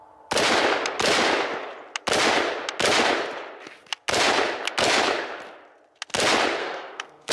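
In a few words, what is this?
rifle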